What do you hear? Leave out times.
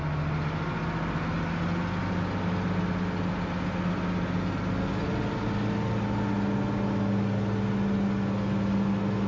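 Engine of a Hough H80B wheel loader running steadily, its pitch shifting a little a few times.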